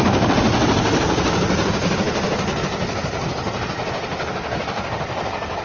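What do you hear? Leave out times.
Ivatt Class 4MT 2-6-0 steam locomotive, the 'Flying Pig', working a passenger train past.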